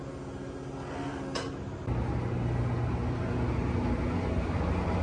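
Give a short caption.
Husqvarna demolition robot's hydraulics running with a steady machine hum that changes pitch as the load shifts.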